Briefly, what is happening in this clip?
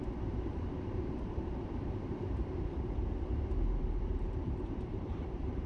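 Steady low rumble of a car driving slowly in city traffic: engine and tyre noise heard from inside the cabin.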